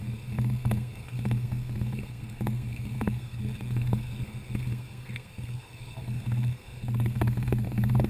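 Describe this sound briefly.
Lady Knox geyser erupting: its water column rushing and splashing from the cone, with a low rumble that swells and falls in uneven surges.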